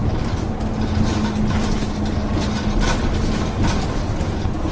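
Dennis Dart single-deck bus on the move, heard from inside the passenger saloon. The engine gives a steady drone with a low hum, under the rattle of the body, and a few sharp clicks come about three and four seconds in.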